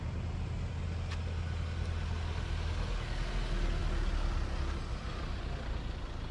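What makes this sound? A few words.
car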